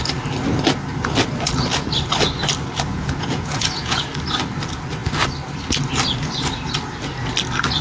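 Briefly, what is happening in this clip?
A person biting and chewing raw mustard greens close to the microphone: irregular wet crunches and clicks of the mouth.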